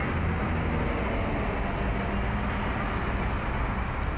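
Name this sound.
street traffic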